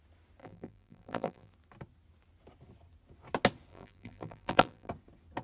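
Plastic cover panel tapping, knocking and clicking against the refrigerator's plastic liner as it is handled and fitted into place, in scattered short clacks with the loudest about three and four and a half seconds in.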